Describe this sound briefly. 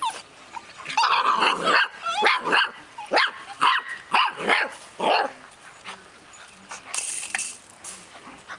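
Six-week-old golden retriever puppies yipping, barking and whining in quick succession, with short wavering whimpers among them.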